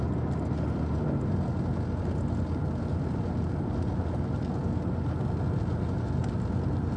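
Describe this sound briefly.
The Detroit Diesel Series 60 engine of a 2002 MCI D4500 coach running steadily, heard from on board the bus.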